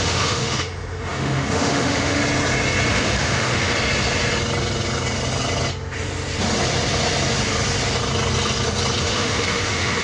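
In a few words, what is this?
impact wrench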